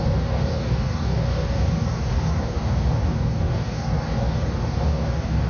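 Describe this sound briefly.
Steady cabin noise of an Airbus A319-131 climbing after takeoff, heard from inside the cabin: a low, even rumble of its IAE V2500 turbofan engines and rushing air, with a faint steady tone above it.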